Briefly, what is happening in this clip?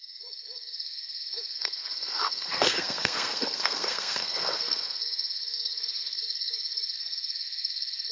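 Night ambience of insects chirring in a steady, high drone.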